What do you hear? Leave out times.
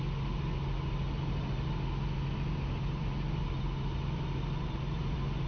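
Helicopter in flight: the steady, loud drone of engine and rotors, a strong low hum with a fainter steady whine above it, unchanging throughout.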